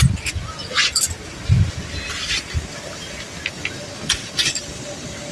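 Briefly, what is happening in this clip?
Raw vegetables being cut on a bonti, the upright curved floor-blade of a Bengali kitchen.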